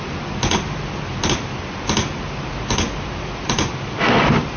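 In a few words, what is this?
computer mouse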